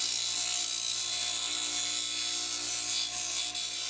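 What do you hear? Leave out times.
Grinder wheel grinding a piece of non-magnetic stainless steel for a spark test, a harsh steady grinding hiss over the motor's hum.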